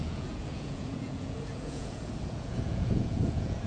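City street traffic: buses' engines running in a queue of traffic, with faint voices of passers-by.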